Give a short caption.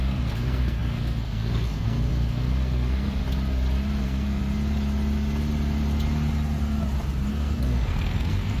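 Off-road vehicle's engine pulling hard in low-range gear through deep, rough ruts.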